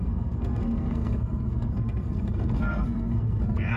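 Inside the cabin of a moving 2014 Mini Paceman diesel: a steady rumble of engine and road noise with a low, even hum.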